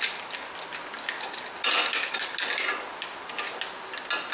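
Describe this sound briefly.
Screwdriver working the brass screw terminal of a Leviton LED dimmer switch as a wire is tightened down under it.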